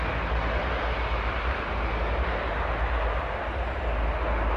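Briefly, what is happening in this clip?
Breguet Atlantique 2's twin Rolls-Royce Tyne turboprops at takeoff power during the takeoff roll. The sound grows louder as the aircraft approaches.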